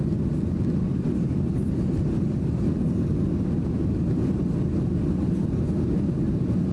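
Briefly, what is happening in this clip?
Steady low roar inside the cabin of a Boeing 737-800 climbing after takeoff: its CFM56-7B turbofan engines and the air rushing past the fuselage, heard from a window seat over the wing. Even and unchanging, with no sudden sounds.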